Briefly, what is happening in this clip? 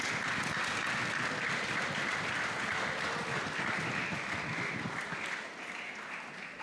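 Audience applauding.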